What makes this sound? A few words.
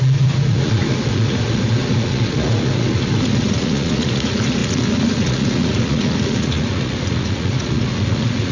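kitchen equipment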